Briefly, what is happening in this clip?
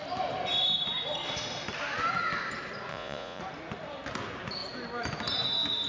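Basketball gym ambience in a large echoing hall: many players' voices talking and calling over each other, with basketballs bouncing on the hardwood court throughout. A couple of short high-pitched tones cut through.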